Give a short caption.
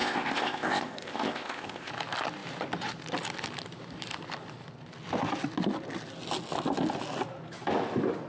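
Foil trading-card packs crinkling and rustling as they are lifted out of a cardboard box and stacked, with irregular crackles and light taps.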